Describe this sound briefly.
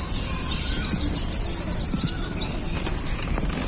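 A steady, high-pitched chorus of insects droning without a break, with a few short bird chirps over it. A couple of sharp clicks stand out.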